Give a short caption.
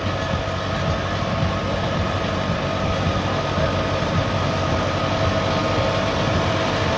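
Mahindra Arjun Novo tractor's diesel engine running steadily under load, driving a rotavator that churns through the soil, getting gradually louder.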